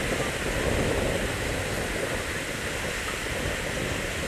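Steady murmur of a large crowd over the wash of surf, with no firework bursts.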